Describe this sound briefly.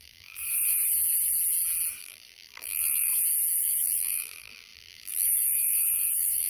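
A chorus of night insects calling in a steady rhythm.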